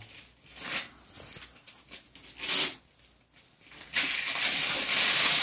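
Gift-wrap paper rustling and crinkling as a small child opens a wrapped present bag: a few short crinkles, then a longer, louder rustle of about a second and a half near the end.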